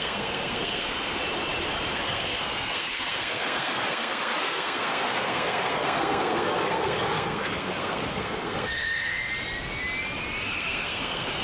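F-35B Lightning II's jet engine running loud, with a high whine that rises in pitch and then holds. A louder rush in the middle stops abruptly about seven and a half seconds in, and the whine rises again shortly after.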